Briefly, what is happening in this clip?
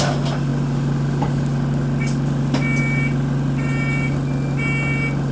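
Diesel engine of a single-deck Go-Ahead London bus running steadily at idle, heard from inside the passenger saloon; the bus is said to have a burst exhaust.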